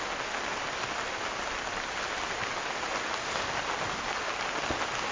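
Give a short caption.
Steady rain falling on a tent roof: a dense, even hiss with a few sharp drop taps here and there.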